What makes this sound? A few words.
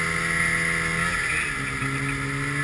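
snowmobile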